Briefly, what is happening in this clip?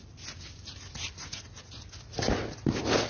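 Snow crunching under footsteps and paws: scattered soft crunches.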